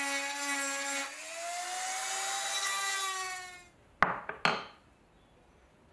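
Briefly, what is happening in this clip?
Handheld rotary tool with a small ball burr grinding the rust-pitted surface of a steel pocket-knife blade.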